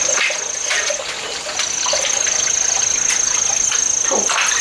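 Bath water splashing and sloshing in a few short strokes as a person climbs into a wood-fired tub, with a steady high whine running under it that breaks off briefly a little after a second in.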